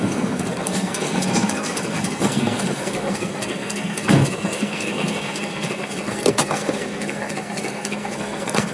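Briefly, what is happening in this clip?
A steady low mechanical hum inside a car cabin, with a few sharp knocks and clicks.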